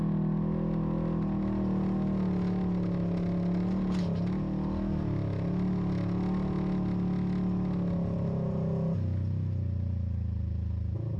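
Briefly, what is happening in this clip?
Off-road vehicle engine running steadily at a higher speed.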